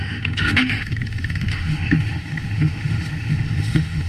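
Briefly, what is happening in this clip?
Knobby fat bike tyre rolling over a snowy, leaf-strewn dirt trail. The handlebar-mounted camera picks up a steady low rumble from the tyre and wind, with frequent clicks and knocks as the bike jolts over bumps.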